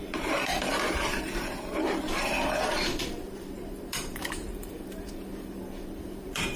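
A metal ladle stirring gumbo in a large pot, with a rubbing, scraping stretch early on and a few sharp clinks against the pot, the loudest cluster near the end.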